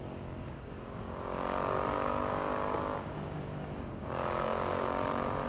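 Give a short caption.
Ducati Sport Classic's air-cooled L-twin heard on board while riding, with several hard accelerations.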